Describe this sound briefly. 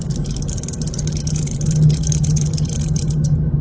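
Gao Studio Magnetic Master 2.0 haptic coin being worked.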